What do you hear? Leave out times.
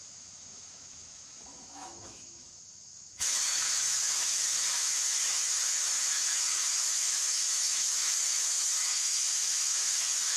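Glass-bead blast cabinet blasting an injection pump housing.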